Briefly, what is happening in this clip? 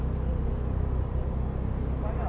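Steady night-time street traffic noise, a low even hum and rumble of engines with motor scooters on the road.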